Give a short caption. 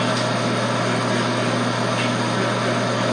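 Steady low electrical hum over a constant hiss, from a running motor or appliance, with a few faint clicks.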